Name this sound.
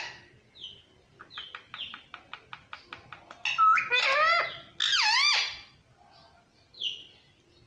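parrot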